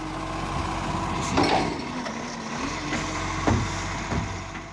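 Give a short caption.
Side-loader garbage truck.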